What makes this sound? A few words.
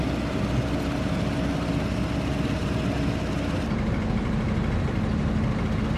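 engine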